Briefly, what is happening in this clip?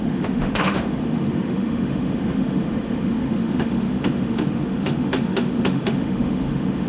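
Plastic basket of a dial-controlled air fryer knocking and clattering as it is slid into the fryer.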